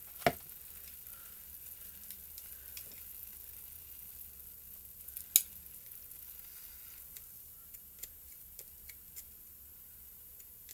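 Water heating in a shallow pan around a block of instant ramen, a faint steady hiss, with light clicks from wooden chopsticks. Two sharper knocks come about half a second in and near the middle.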